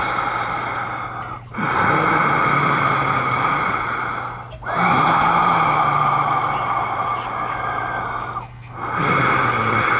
man breathing deep